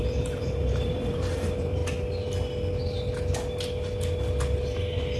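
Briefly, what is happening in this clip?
Eating sounds: chewing and fingers working biryani rice, heard as scattered small clicks over a steady hum.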